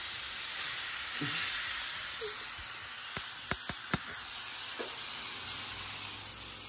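Shredded beef sizzling in a screaming-hot skillet with oyster mushrooms and onions: a steady frying hiss from meat searing at high heat. Four sharp clicks come around the middle.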